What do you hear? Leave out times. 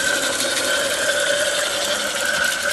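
A 16mm-scale garden railway locomotive running over a model bridge.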